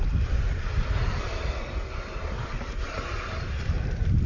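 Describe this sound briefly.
Wind buffeting the microphone over the hiss and rumble of a mountain bike rolling along a dirt trail, with scattered clicks and rattles.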